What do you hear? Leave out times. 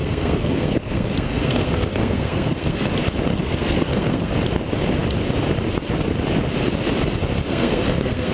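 Off-road motorcycle engine running steadily at speed on a dirt track, heavily mixed with wind buffeting on the bike-mounted camera's microphone.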